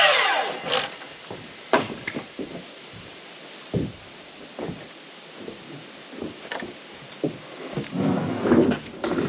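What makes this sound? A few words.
miter saw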